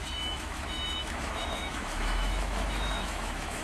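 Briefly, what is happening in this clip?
Dump truck's diesel engine running with a steady low rumble as the loaded-out truck pulls away.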